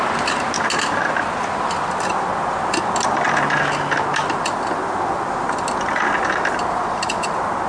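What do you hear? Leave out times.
Scattered small clicks and clinks of a brass hose fitting and a plastic water-filter housing being handled and screwed together by hand, over steady background noise.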